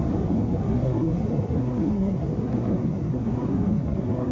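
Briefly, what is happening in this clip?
Horror sound-design ambience: a steady low droning rumble with several held tones, in the style of a sci-fi spaceship drone.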